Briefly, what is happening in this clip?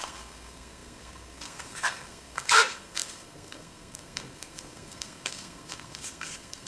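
Stiff card and metallised paper being folded and creased by hand: irregular rustling and crinkling, broken by sharp crease snaps.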